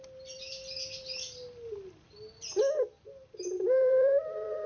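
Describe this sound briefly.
Female ringneck dove (puter pelung) cooing in a rhythmic pattern.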